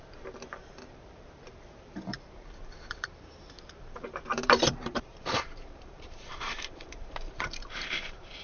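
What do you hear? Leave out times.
Metal clinks, scrapes and clicks of a spoon and small metal cookware being handled.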